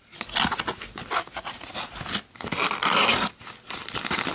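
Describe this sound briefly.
Plastic toy packaging crinkling and tearing in irregular bursts as it is handled and pulled open.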